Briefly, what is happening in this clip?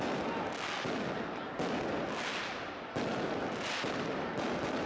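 Fireworks display: a rapid, continuous string of bangs and crackles.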